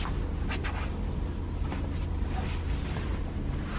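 Steady low drone of the ferry's engines, with a few brief soft rustles of bedding being handled near the start.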